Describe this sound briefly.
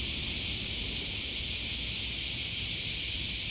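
A steady, even, high-pitched hiss with no breaks or changes in level.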